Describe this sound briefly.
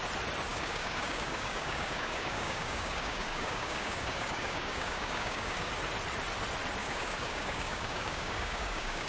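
Steady, unbroken rushing noise with no tone or rhythm, a soothing noise track of the kind played to calm a colicky baby.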